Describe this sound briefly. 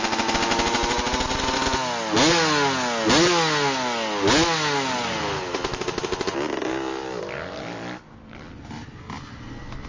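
Dirt bike engine revving hard and running through the gears, its pitch repeatedly climbing and dropping with each shift.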